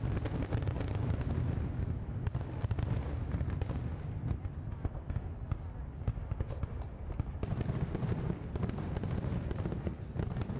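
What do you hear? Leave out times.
A fireworks display: shells bursting in quick succession, dense bangs and crackles with hardly a pause.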